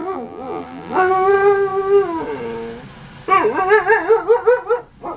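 Young Siberian husky "talking back", arguing for something she wants: a short yelp-like call, a long held howl-like note that drops in pitch at its end, then a fast warbling run of "woo-woo" notes and one last short call.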